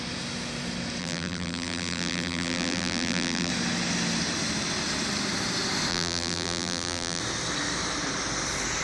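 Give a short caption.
Heavy road vehicles' engines running as they drive slowly away.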